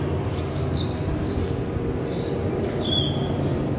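Birds chirping in open country: short high calls, several times over the few seconds, over a steady low background rumble.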